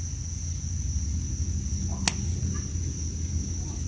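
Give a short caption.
Insects chirring in a steady, even high tone over a low rumble.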